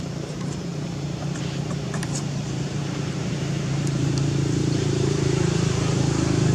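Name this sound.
vehicle engine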